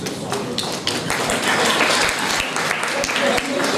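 Audience applauding: many hands clapping at once in a hall.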